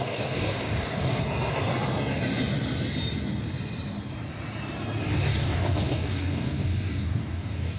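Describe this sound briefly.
Union Pacific double-stack container train rolling past, its steel wheels on the rails giving a continuous rumble that swells and fades as the well cars go by.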